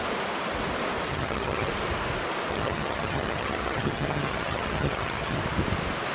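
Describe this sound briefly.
Rocky woodland brook rushing steadily over stones and small cascades.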